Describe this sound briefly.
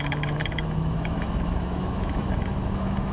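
Holden VY One Tonner's engine revving hard.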